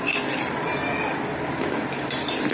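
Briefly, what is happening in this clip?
Mouth chewing a wet mixture of kaolin clay and crumbled chalk, with scattered small clicks and crunches.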